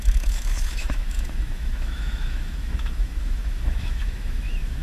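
Steady low rumble of a sportfishing boat at sea, with a brief hiss near the start and a few faint clicks.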